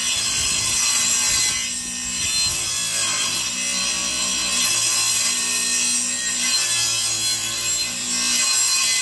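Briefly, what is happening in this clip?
Table saw ripping lengthwise through a 15-inch Camoplast Cobra 1.62 snowmobile track clamped between wooden boards, cutting it down to 14 inches wide. The blade cuts steadily through rubber and wood, with brief dips in load.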